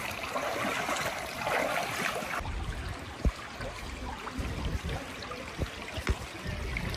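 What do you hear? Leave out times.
Footsteps wading and splashing through a shallow, stony river, over the sound of running water.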